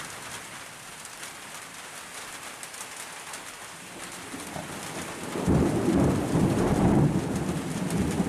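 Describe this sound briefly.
Thunder before a rainstorm: a steady hiss.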